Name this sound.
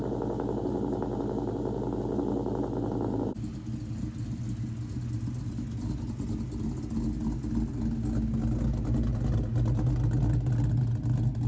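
car engine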